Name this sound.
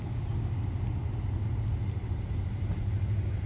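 van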